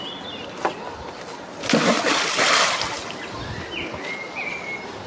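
A fishing magnet on its rope thrown into the river, landing with a splash about two seconds in; the splash and spray die away over about a second.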